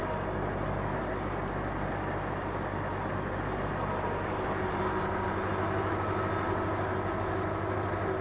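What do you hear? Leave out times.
Ursus C-4011 tractor's diesel engine running steadily under way, heard from inside the cab.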